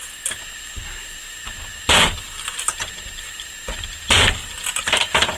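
Point of a zone-hardened ShKh15 steel knife blade stabbed into a wooden plank, a test of the tip's strength. Sharp wooden knocks, two loud ones about one and a half and four seconds in, with lighter ones between.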